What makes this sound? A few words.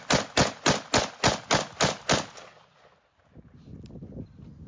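rifle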